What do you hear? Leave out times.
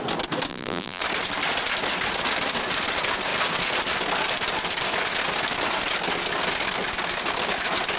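Hail pelting down during a storm: a dense, steady hiss made of countless small impacts on ground, gravel and the house.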